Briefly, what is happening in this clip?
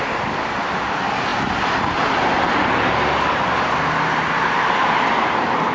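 Road traffic.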